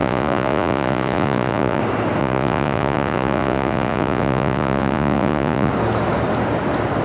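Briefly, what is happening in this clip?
Steady wash of water and wind as a laden Great Lakes bulk freighter passes.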